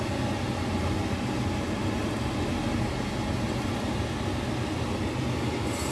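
Steady low hum throughout; near the end the hot deep-frying oil starts to sizzle as the first piece of marinated chicken is lowered into the saucepan.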